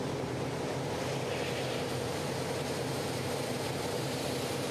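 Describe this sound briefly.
A fireboat's engines running steadily while underway, a constant low drone of several steady tones, with water rushing along the hull beneath it.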